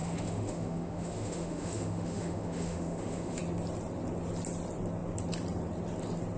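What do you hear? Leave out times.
A person eating chicken liver with their fingers: close-up wet chewing and squishy mouth clicks over a steady low hum.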